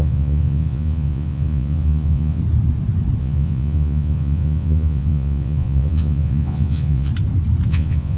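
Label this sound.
cricket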